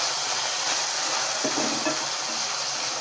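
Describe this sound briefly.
Chopped onions and whole spices (bay leaf, cinnamon, cloves, cardamom) sizzling steadily in hot oil in a pan as they brown.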